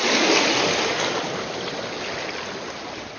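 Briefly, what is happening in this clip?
Ocean surf.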